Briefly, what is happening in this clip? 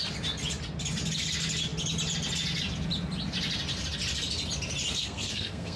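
A flock of house sparrows chirping continuously, many calls overlapping into a busy chatter that swells and eases.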